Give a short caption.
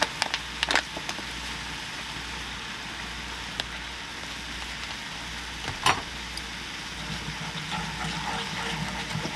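Diced bacon and mushrooms sizzling in a nonstick frying pan, with occasional clicks of a utensil against the pan.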